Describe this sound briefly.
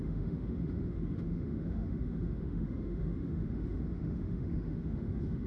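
Steady low rumble of jet engine and airflow noise inside a Boeing 737 airliner's cabin, heard at a window seat beside the engine while flying through cloud on approach.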